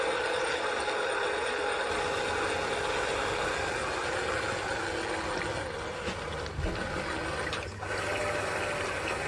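RC model paddle steamer under way: its small motor running with a steady whine while the paddle wheels churn the water. There is a small click about six and a half seconds in and a brief dip about a second later.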